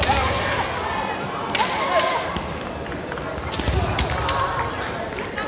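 Kendo bouts in a gymnasium: several sharp cracks and thuds as bamboo shinai strike armour and feet stamp on the wooden floor, mixed with shouting voices.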